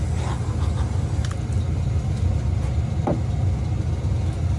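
A steady low hum, with a few faint small clicks and one sharp click about three seconds in.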